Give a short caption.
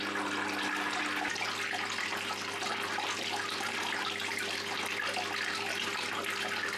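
Homemade tabletop waterfall fountain running: thin streams of water fall from a tube into the basin below in a steady splashing trickle, with a steady low hum underneath.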